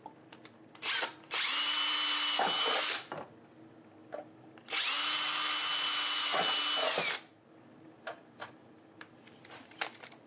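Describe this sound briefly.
Cordless drill boring holes through an appliance control panel, a step bit in the chuck for the later runs.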